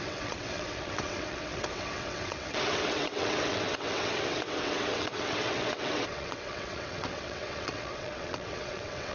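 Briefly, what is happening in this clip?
Tinplate can-body production line machinery running: a steady machine hum with a constant tone and a run of regular clicks and clatter as can bodies move along the conveyors. The sound changes abruptly several times.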